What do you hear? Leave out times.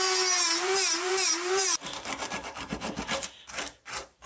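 Handheld rotary tool running with a steady whine that wavers in pitch as its small wheel is pressed onto the wooden handle of a dagger.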